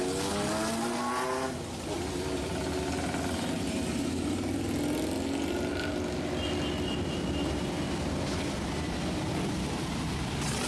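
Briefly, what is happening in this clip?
Motorcycles riding past over a steady traffic rumble.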